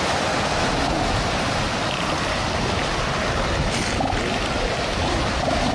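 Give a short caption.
Surf breaking and washing onto a beach, with wind on the microphone.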